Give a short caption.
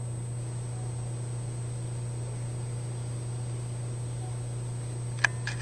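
Steady low electrical hum with a faint high whine: the recording's own background noise.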